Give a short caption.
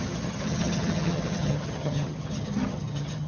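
Construction-site background noise.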